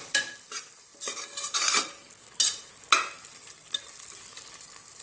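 A steel spatula stirring and scraping a thick onion-tomato masala around a pressure cooker pot. About a dozen quick irregular scrapes come in the first three seconds or so, then the masala sizzles softly and steadily as it fries.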